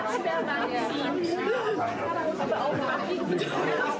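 Several people talking at once: a steady chatter of overlapping voices.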